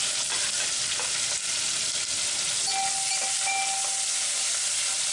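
Sliced onions sizzling loudly as they fry in hot oil in an aluminium pot, stirred with a steel ladle that clicks and scrapes against the pot. A thin steady tone comes and goes from about halfway through.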